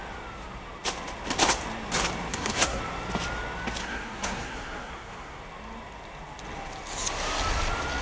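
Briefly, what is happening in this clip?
A siren wailing.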